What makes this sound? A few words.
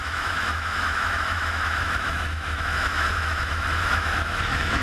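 motorcycle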